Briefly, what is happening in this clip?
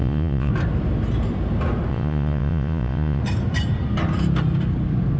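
Steady street traffic rumble from passing cars and motorcycles.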